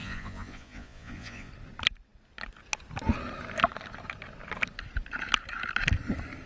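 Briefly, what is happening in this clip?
Water sloshing and splashing around a camera held at the water's surface, with irregular gurgling swells and scattered knocks.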